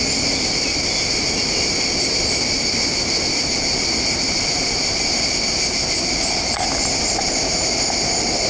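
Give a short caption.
A steady, shrill chorus of insects that never lets up.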